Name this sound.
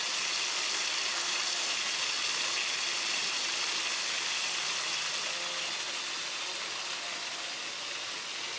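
hot tub filling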